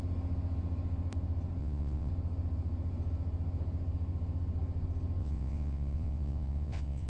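Inside a moving passenger train carriage: a steady low running rumble from the wheels and underfloor, with a steady hum over it. Two sharp clicks, about a second in and near the end.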